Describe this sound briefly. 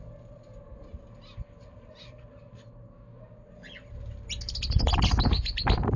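Aviary birds flapping their wings in several loud flurries.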